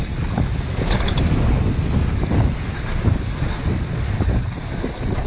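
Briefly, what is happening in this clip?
Wind buffeting an action camera's microphone on a fast downhill mountain-bike run, over tyres rolling across dirt and loose stones and the bike rattling in many short sharp clicks and knocks.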